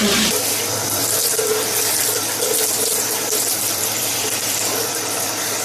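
A handheld shower sprayer running, with water hissing and spattering onto a golden retriever's coat and the tiled shower floor as the dog is wetted down.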